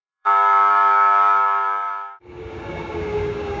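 A loud held tone made of many pitches at once sounds for about two seconds, fading and then cutting off sharply. The steady rumble of a Tokyo Metro Chiyoda Line subway train and station then takes over, and an announcement begins at the very end.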